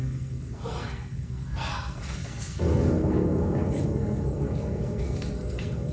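The last chord of a string quartet (two violins, viola and cello) dying away into the hall's reverberation, its low notes fading within the first second. A quiet pause follows with faint soft noises, and about three seconds in a low steady rumble comes up.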